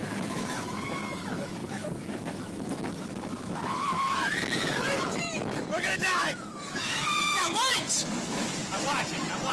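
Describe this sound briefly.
Riders on a roller coaster screaming and yelling.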